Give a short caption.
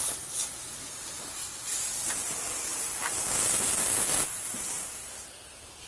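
Water from a garden hose spraying hard against a boat's hull, rinsing off hull cleaner, with an even hiss.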